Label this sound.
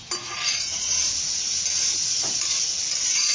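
sizzling batter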